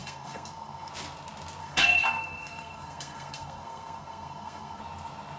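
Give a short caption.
Wood fire in an open wood stove, crackling and knocking as the logs are tended.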